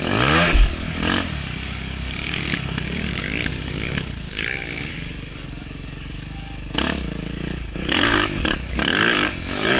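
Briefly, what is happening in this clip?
Dirt bike engine on a motocross track revving hard and shifting up, its pitch climbing and dropping again and again.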